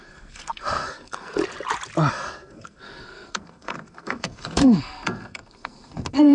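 Knocks, clatter and water movement from a small boat as the angler struggles with a hooked snakehead, with short falling grunts from the man and a loud, drawn-out vocal groan near the end.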